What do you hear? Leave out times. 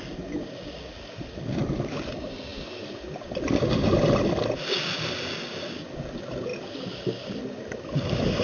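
Scuba diver breathing through a regulator underwater.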